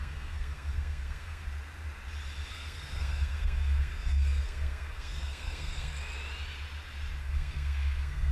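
Low wind rumble buffeting the camera microphone. From about two seconds in, the faint high whine of RC cars' motors running on the track comes and goes, with one short rising whine near the middle.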